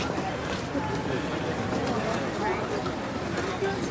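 Indistinct chatter of several people talking at once close by, no single voice standing out, with a few short clicks.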